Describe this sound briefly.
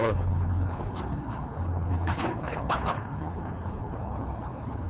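Skateboard popping, flipping and landing on concrete during flatland tricks: scattered sharp knocks and clacks of the deck, tail and wheels on the ground, over the steady noise of road traffic.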